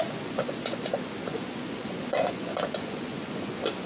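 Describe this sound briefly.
Metal camp cookware being handled.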